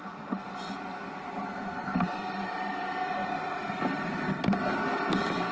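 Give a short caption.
Underwater sound during a scuba dive: a steady hum with several tones, broken by four sharp clicks.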